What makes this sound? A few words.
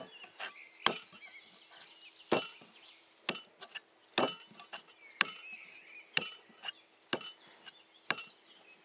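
axe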